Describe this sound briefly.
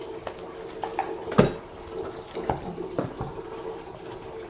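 Scattered light knocks and taps of cardboard packaging and small oil bottles being handled on a table, over a faint steady hum.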